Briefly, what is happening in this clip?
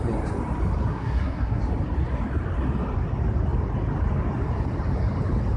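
Steady low rumble of road traffic with no distinct single event.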